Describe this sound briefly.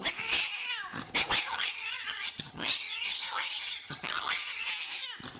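Domestic cats yowling and meowing.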